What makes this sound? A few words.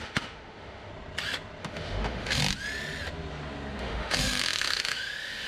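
power tool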